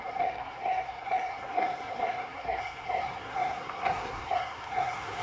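Railway level-crossing warning bell ringing in even two-tone strokes, about two a second, as a Tokyo Metro 10000 series electric train approaches on a curve; the train's running noise grows louder in the last second or two.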